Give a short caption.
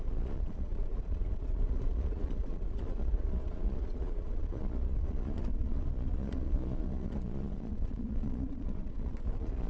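Car engine and tyre noise from inside a moving car: a steady low rumble, with the engine note rising several times as the car pulls away and accelerates.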